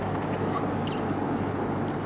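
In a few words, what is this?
whiteboard wiping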